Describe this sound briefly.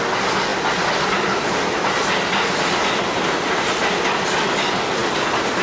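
R62A subway train running past on elevated steel track, a steady loud rumble with the rapid clatter of its wheels over the rail joints.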